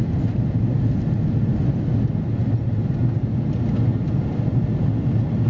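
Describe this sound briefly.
Steady low rumble of an Airbus A330-300 airliner's jet engines and airflow, heard inside the passenger cabin in flight, with a faint steady whine above it.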